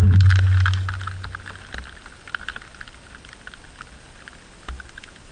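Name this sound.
drone motor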